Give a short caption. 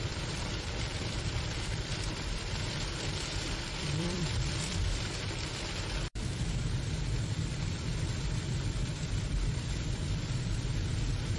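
Heavy rain on a moving car and its tyres on the wet road, heard from inside the cabin: a dense, steady noise with a strong low rumble.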